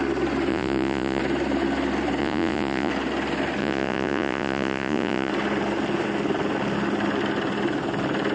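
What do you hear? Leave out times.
Airbus AS350 B3 Écureuil single-turbine helicopter hovering close overhead with a slung load on a long line, its rotor and turbine running loud and steady throughout.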